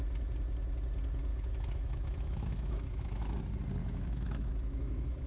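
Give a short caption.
Motorcycle engine idling with a steady low rumble.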